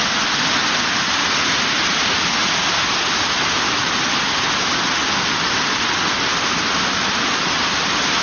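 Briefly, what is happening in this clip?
A waterfall cascading down sloping rock slabs, a steady, unbroken rush of water.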